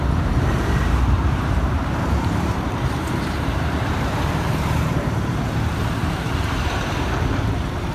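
Road traffic passing close by: cars, minibuses and motorbikes, a steady noise with a heavy low rumble.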